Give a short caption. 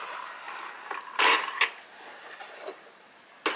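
Kitchen tap running into a stainless-steel sink as an espresso machine's metal drip tray is rinsed, in two runs.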